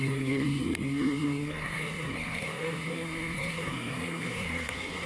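Jet ski engine running steadily under way, its note dropping slightly and getting a little quieter about two seconds in. A sharp tap sounds about a second in, with a fainter one near the end.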